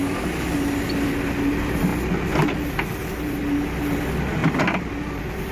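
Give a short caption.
JCB 3DX backhoe loader's diesel engine running steadily while the backhoe arm digs and swings, with a droning tone that comes and goes as the hydraulics are worked. A few sharp clanks of the bucket and arm linkage.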